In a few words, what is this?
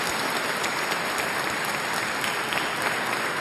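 applause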